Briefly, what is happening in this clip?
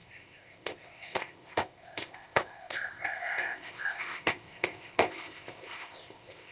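Hand hammer striking red-hot rebar on a steel post anvil.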